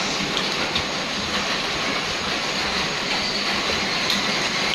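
Steady background hiss with a few faint clicks.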